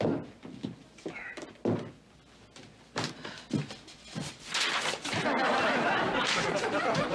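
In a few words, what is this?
footsteps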